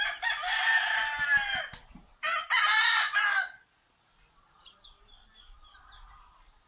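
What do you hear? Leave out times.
Rooster crowing.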